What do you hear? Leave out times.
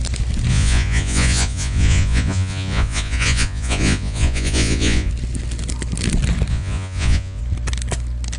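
Fingernails rapidly scratching and tapping a black textured pad held right against a condenser microphone, a dense, irregular stream of crackly scratches and ticks.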